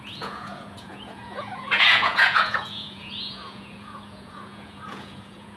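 Domestic chickens clucking and calling, with a louder, harsh burst of sound about two seconds in.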